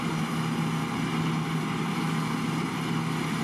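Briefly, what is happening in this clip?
John Deere T560 Hillmaster combine harvester running steadily while cutting standing oats, its engine and threshing gear holding one even pitch.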